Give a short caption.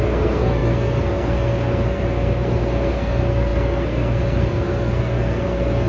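Steady background hum and hiss in a large hall.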